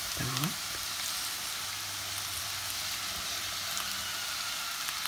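Steady sizzle of onions frying in butter in a pan while minced boiled meat is tipped in on top of them.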